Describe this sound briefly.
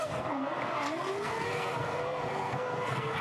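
Red Bull Formula One car doing a burnout, its engine revving up and down repeatedly while the rear tyres squeal and skid on the tarmac.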